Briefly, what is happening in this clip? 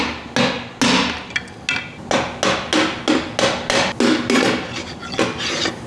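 Metal hammer rapping on a screwdriver against a connecting rod cap of a Willys 134 F-head engine, driving it loose from the crankshaft.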